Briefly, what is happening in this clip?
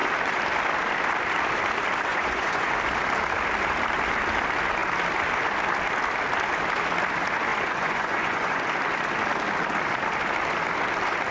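Large audience applauding, a steady, unbroken wash of clapping that neither swells nor dies away.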